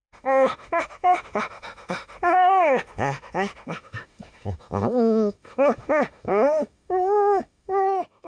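A dog whining in a string of short calls, each rising and then falling in pitch, the longest and loudest about two and a half seconds in.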